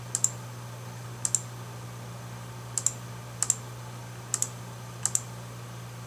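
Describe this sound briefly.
Computer mouse button clicking: about eight short, sharp double clicks at irregular intervals, over a steady low hum.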